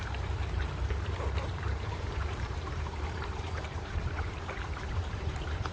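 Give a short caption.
Wind on the microphone: a steady low rumble with faint scattered ticks.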